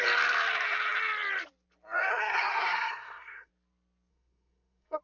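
A man screaming twice: two long, held cries of about a second and a half each, with a short pause between them.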